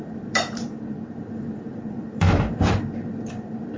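Spoon and kitchenware knocking against a cooking pot as potato chunks are spooned into a stew: a light clink about half a second in, then two heavier knocks close together around the middle.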